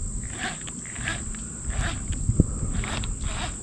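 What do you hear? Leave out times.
Steady high-pitched insect drone, with short, irregular spurts of a baitcasting reel being cranked as a frog lure is retrieved.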